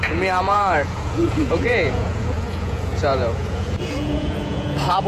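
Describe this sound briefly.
Steady low rumble of street traffic, with voices speaking in short bursts over it.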